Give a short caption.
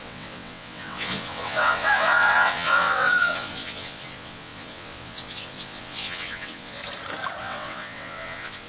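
A hand-held scrubber rubbing quickly back and forth on a small turtle's wet shell.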